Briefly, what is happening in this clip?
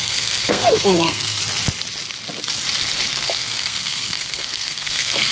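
Italian sausages sizzling as they fry in a pan, a steady hiss, with a couple of sharp knocks.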